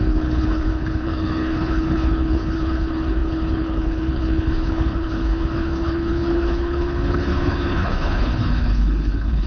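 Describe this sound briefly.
Kawasaki Versys-X 300 parallel-twin engine running while riding, with heavy wind rumble on the microphone.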